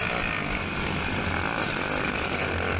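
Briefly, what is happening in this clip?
Single-cylinder Briggs & Stratton flathead kart engine racing hard, heard from on board: its pitch climbs as it revs out along the straights and drops back into the turns, over and over.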